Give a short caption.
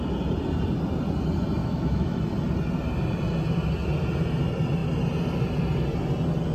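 Steady engine and air noise inside a jet airliner's cabin in flight.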